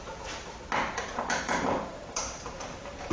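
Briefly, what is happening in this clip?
Irregular clicks, taps and short scrapes of hands and tools working on the underside of an upturned office chair's seat, coming in clusters.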